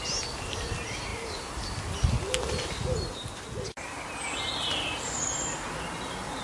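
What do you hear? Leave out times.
Birds chirping in short, scattered calls over a steady outdoor hiss.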